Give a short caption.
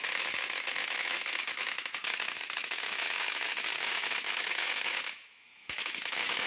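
Ground fountain firework spraying sparks with a loud, dense crackling hiss.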